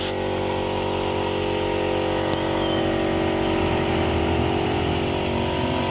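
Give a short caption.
Steady mechanical hum made of several steady tones.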